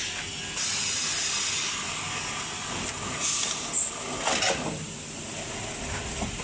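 Air hissing in several short spurts from the pneumatic cylinders of a plywood hot press's automatic loading and unloading rig, with a sharp knock about four seconds in and lower thuds after it as the plywood sheets and machine parts move.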